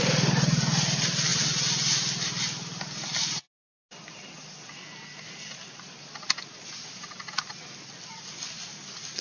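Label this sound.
vehicle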